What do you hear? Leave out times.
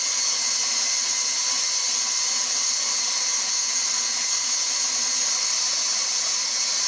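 KitchenAid stand mixer motor running steadily with a high whine, driving the spaghetti cutter attachment as a pasta sheet is fed through and cut into strands.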